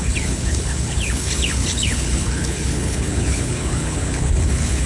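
Small birds chirping: a handful of short, quick, falling chirps in the first half, over a low steady background rumble in an open field.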